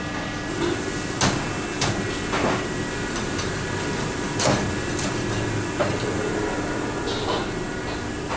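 Commercial kitchen background: a steady machine hum, like an exhaust hood or fan, with scattered sharp clicks and knocks of things being handled. The loudest knocks come about a second in and just under four and a half seconds in.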